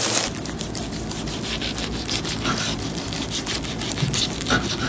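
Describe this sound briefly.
Thin disposable plastic gloves crinkling and rustling as hands handle the fillings and roll up a gimbap on a wooden board, with small taps and clicks.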